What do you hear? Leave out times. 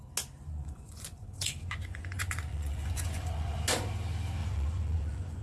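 Eggs being tapped and cracked on the rim of a plastic mixing bowl: several sharp knocks.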